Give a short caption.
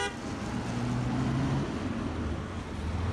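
Road traffic going past, with engines humming.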